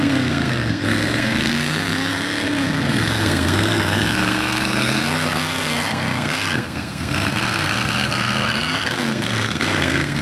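Lifted mud truck's engine revving hard, its pitch climbing and falling again and again as the big tires spin and churn through the mud, with a rushing spray noise over it. The engine briefly drops off about half a second in and again about six and a half seconds in.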